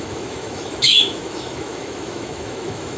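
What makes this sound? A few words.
budgie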